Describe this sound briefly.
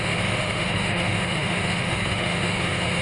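Engine and propeller of an Aerochute powered-parachute microlight running steadily in cruising flight.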